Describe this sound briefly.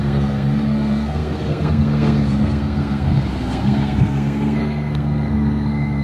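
Caterpillar 320C hydraulic excavator's diesel engine running steadily under work.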